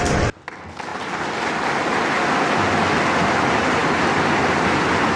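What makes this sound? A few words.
applause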